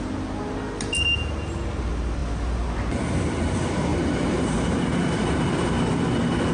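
An IC-card ticket gate gives one short high beep. A few seconds later a Tokyu Toyoko Line commuter train runs into the platform, its rumble building with a faint high squeal over it.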